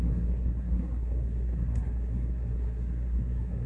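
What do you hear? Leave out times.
Steady low rumble of a Tze-Chiang Limited Express train running along the line, heard from on board.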